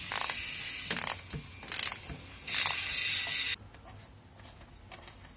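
Ratchet wrench with a 17 mm socket clicking in several short bursts as it unscrews a gearbox drain plug, stopping abruptly about three and a half seconds in.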